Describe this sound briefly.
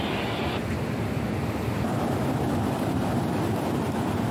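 Steady rushing of a rocky mountain stream.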